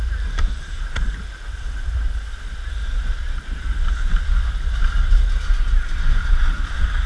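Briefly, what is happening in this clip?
Wind buffeting the microphone of a body-worn action camera during a downhill ski run, with skis hissing and scraping over packed, groomed snow.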